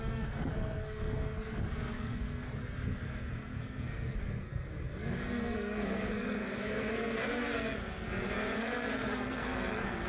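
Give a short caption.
Quadcopter camera drone hovering close by and setting down on a sloped car hood: a steady buzzing whine from its propellers that wavers in pitch as the motors correct, over a low rumble of rushing air.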